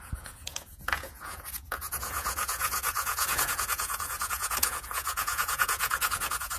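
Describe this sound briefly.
Pencil shading on paper on a clipboard: rapid back-and-forth scribbling strokes in long stretches.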